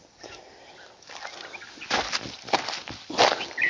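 Footsteps on dry, cracked soil, about four soft steps spaced roughly half a second to a second apart after the first second.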